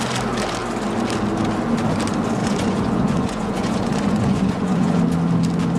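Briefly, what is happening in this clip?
Car driving at steady speed, heard from inside the cabin: the VW Scirocco R's stage 1 remapped turbocharged four-cylinder engine running under light load over road and tyre noise.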